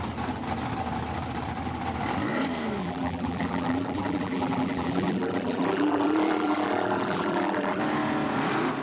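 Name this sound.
race car engine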